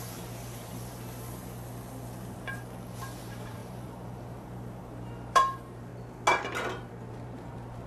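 A metal frying pan and utensil clinking against each other and a ceramic plate as sautéed peppers are pushed off onto the plate. There are light clicks about two and a half seconds in, a sharp ringing clank about five and a half seconds in and another clatter a second later, over a steady low hum of kitchen ventilation.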